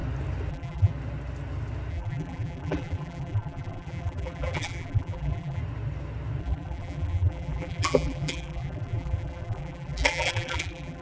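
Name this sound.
tongs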